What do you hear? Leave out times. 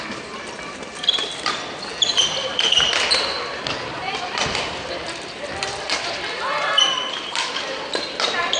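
Badminton play in a gym: sharp clicks of rackets hitting shuttlecocks, scattered irregularly, and short high squeaks of shoes on the wooden floor, over the voices of people in the hall.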